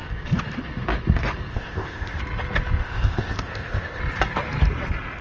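Spinning reel being cranked to bring in a hooked fish, with scattered clicks and knocks of handling over a low wind rumble on the microphone.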